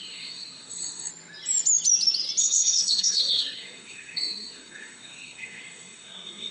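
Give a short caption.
Small birds chirping and singing, a run of short, quick calls that glide up and down in pitch, one after another.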